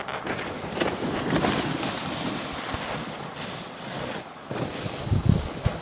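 Wind buffeting a camera microphone: a rushing, swelling noise with a few low thumps from gusts hitting the mic, the strongest a little before the end.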